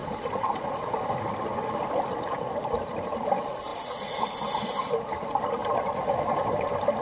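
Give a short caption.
Scuba diver breathing through a regulator underwater.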